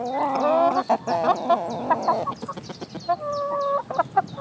Sonniger Ostersonntag, Hühner gackern zufrieden, im Hintergrund ein Pony, das polternde Geräusche verursacht.
Sony D100 mit UsiPro-Mikros.
Niedersachsen, Deutschland, 17 April 2022, 17:00